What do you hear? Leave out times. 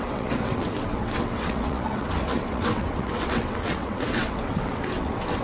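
Knife cutting through a pineapple on a plastic cutting board: faint, irregular small clicks and scrapes.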